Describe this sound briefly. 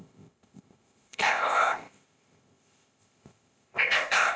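Blue Indian ringneck parakeet giving short, harsh squawks, about six of them in bunches of one or two.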